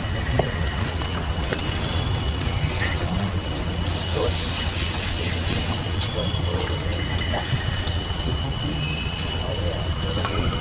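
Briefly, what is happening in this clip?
Steady, faint insect chorus: a continuous high-pitched shrilling at two pitches.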